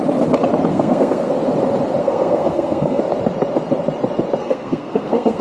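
Landyachtz Dinghy cruiser skateboard's wheels rolling over stone paving slabs: a steady rumble with rapid, irregular clacks as the wheels cross the joints between slabs. The rumble eases briefly past the middle, then the clacking picks up again.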